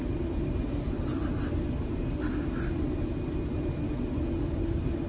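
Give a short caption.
Felt-tip marker scratching across paper in several short strokes, as curly brackets are drawn. A steady low hum runs underneath.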